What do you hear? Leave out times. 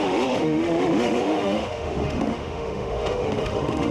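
Off-road dirt bike engine revving hard.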